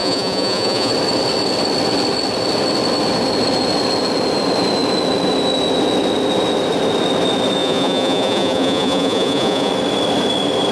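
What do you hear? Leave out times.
Class 20 diesel-electric locomotive's English Electric eight-cylinder engine running steadily as the locomotive moves, with a high turbocharger whistle over it. The whistle rises slightly and holds.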